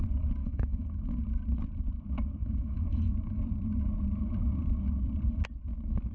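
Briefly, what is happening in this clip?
Mountain bike riding a rough dirt trail, heard from an on-bike camera: a steady loud rumble of wind and tyre noise on the microphone, with scattered clicks and knocks from the bike rattling over bumps.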